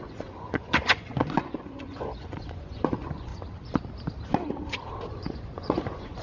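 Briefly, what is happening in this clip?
Tennis rally on a hard court.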